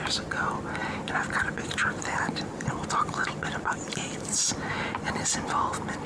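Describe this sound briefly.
Soft whispered talking, with sharp hissing s-sounds throughout.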